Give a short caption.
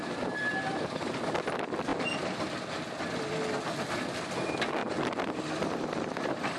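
A miniature railway train running along its track, heard from the open carriage just behind the locomotive: a steady rumble and clatter of wheels and running gear.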